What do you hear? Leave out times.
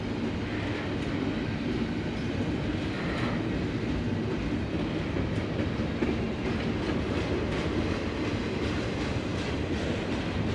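Norfolk Southern freight train rolling steadily past, a continuous low rumble of the cars with the clickety-clack of wheels over the rail joints.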